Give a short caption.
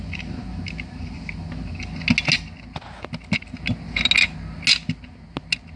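Small plastic toys clicking and knocking together as they are handled: a few scattered sharp clacks.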